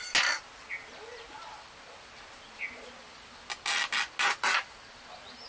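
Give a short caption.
A thin white sheet being handled and shaken out by hand, giving short, sharp rustling bursts.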